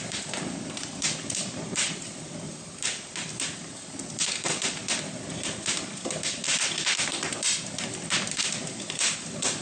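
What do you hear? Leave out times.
Wood fire crackling steadily: dense, irregular sharp pops and snaps from burning twigs and branches, over a soft low hiss of the flames.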